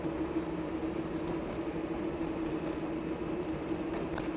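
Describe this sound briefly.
1996 Mazda Miata's 1.8-litre four-cylinder engine and road noise heard from inside the cabin while driving: a steady drone.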